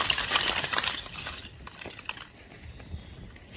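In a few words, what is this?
charcoal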